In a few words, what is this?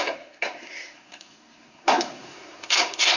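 power drill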